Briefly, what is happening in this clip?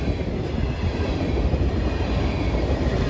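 A long freight train's cars rolling past close by, wheels clicking and clattering over the rail joints without letup.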